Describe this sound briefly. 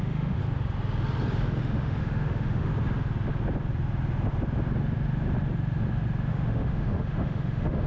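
Motorcycle-drawn tuk-tuk driving steadily along a road, its motorbike engine running with road noise, heard from the passenger carriage.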